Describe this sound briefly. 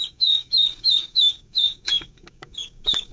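Duckling peeping.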